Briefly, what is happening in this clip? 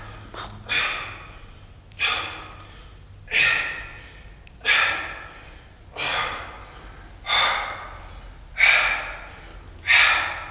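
A man breathing hard through a set of alternating dumbbell curls.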